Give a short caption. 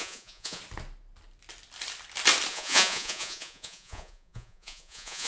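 Cellophane wrappers of 2018-19 Panini Prizm basketball cello packs crinkling and tearing as the packs are handled and torn open, in irregular short bursts with brief quieter gaps.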